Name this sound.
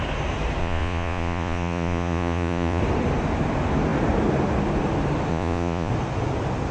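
jet airliner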